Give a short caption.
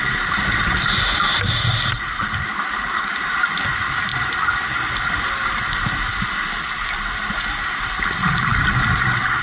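Scuba diver breathing through a regulator, heard through a GoPro's underwater housing.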